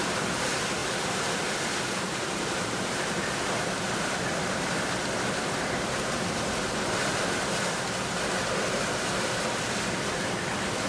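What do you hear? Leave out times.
Hurricane-force wind, gusting around 100 mph, with wind-driven heavy rain: a loud, dense, steady rush.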